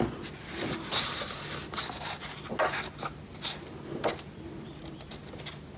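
Pages of a large hardback picture book being turned by hand: a few short paper rustles and flaps, the loudest about two and a half seconds in.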